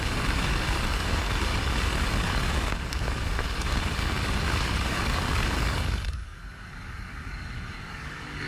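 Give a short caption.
Car at full throttle heard from inside the cabin during a hard acceleration run.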